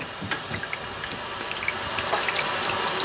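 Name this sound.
running water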